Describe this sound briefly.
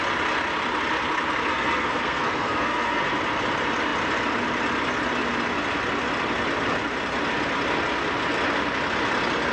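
Diesel engine of a Peterbilt semi truck idling steadily.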